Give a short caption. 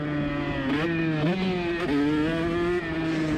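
Two-stroke motocross bike engine revving hard and repeatedly. Its pitch climbs, drops sharply and climbs again as the rider works the throttle and gears around the track.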